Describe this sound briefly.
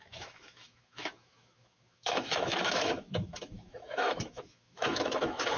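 A VHS cassette going into a VCR, the deck's loading mechanism taking it in and threading the tape: a few faint clicks.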